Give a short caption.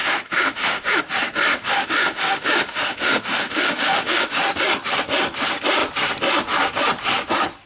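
Hand saw cutting through wood in quick, even back-and-forth strokes.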